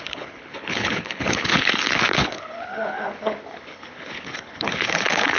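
Hens clucking briefly with a few soft pitched notes about midway, between two longer stretches of crackly rustling.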